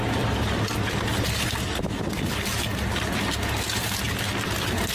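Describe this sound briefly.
Boat engine idling as a steady low hum, overlaid with frequent small clicks and scratches from live southern rock lobsters shifting in a full craypot while a gloved hand works among them.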